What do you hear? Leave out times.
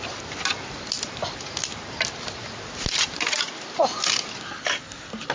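Dry sticks and branches knocking and clattering as they are handled and stacked onto a wood pile over smouldering coals: irregular sharp knocks, sometimes several in quick succession.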